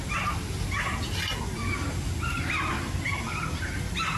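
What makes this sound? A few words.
bird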